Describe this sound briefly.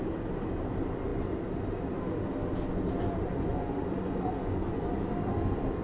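Interior running sound of a Disney Resort Line Series 10 (Type-X) straddle-beam monorail car with Hitachi IGBT-VVVF traction: a steady low rumble, with faint steady tones coming and going.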